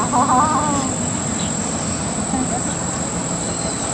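A distant rooster crowing once, briefly and with a warble, in the first second, over a steady high-pitched hiss.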